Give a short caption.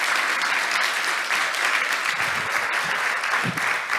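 Audience applauding steadily.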